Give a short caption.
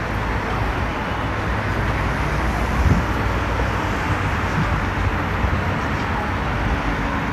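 Steady road-traffic noise in a city street ambience.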